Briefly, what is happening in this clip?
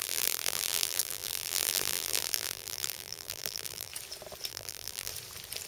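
Dry leaves and moss crackling and rustling as a hand works around the base of the mushroom close to the microphone.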